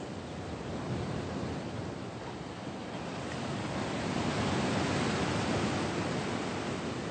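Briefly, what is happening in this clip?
Recorded ocean surf.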